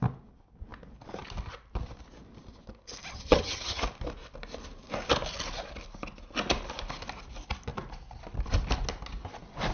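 A cardboard frozen-cake box being torn open by hand: irregular bursts of cardboard tearing and packaging rustling, strongest through the middle of the stretch.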